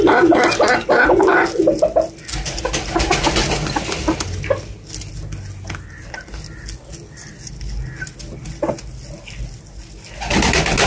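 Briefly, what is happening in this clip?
Doves cooing in the background.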